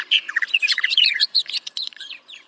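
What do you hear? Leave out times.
Several songbirds chirping and singing.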